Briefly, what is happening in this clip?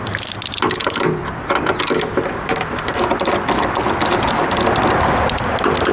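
Small metal bolts being unscrewed from a motorcycle's stock windscreen with a hex-bit screwdriver.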